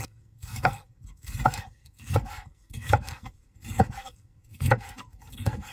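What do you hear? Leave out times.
Chef's knife chopping vegetables on a wooden cutting board: runs of quick, sharp knocks of the blade hitting the wood.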